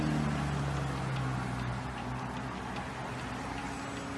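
Car engine and road noise from the vehicle moving past, the engine's pitch falling slowly over the first couple of seconds as it slows, then holding steady.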